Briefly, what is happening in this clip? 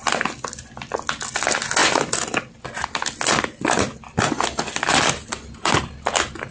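Yellow padded mailer envelope crinkling and tearing as it is pulled open by hand, in many irregular crackles.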